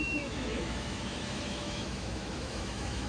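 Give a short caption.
Utsunomiya Light Rail electric tram pulling into a stop and moving off: a steady rumble and hiss of the tram and traffic on wet road, with a few gliding motor whines.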